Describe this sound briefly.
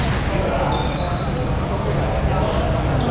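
A basketball bouncing again and again on a hardwood gym floor.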